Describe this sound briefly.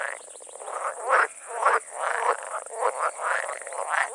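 A chorus of frogs croaking in a wetland, many short calls overlapping densely and without pause.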